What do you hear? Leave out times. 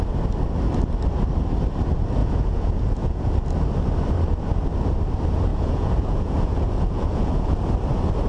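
Onboard sound of a dual-sport motorcycle riding a dirt road: steady engine and tyre noise, with heavy wind buffeting on the microphone.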